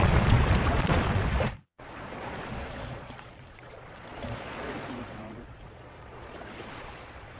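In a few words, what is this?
wind and waves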